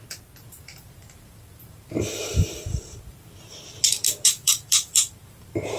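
Alum block rubbed over freshly shaved skin in quick short strokes, making a run of about seven sharp scratchy clicks past the middle, with soft breaths through the nose before and after.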